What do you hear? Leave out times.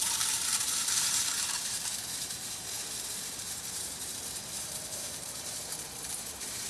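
Bird seed pouring from a bag into a hopper bird feeder.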